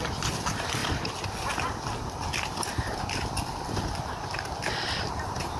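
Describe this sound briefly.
Hoofbeats of a horse moving on the sand footing of a dressage arena, a run of short irregular thuds and clicks.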